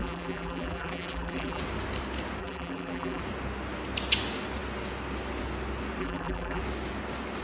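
Small kitchen knife cutting and peeling the skin off a persimmon: faint repeated cutting clicks and scrapes, with one sharper click about four seconds in, over a low steady hum.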